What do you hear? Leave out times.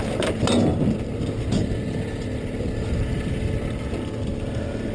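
Scattered clicks and knocks of fishing gear being handled in an aluminium boat: rod, reel and landing net.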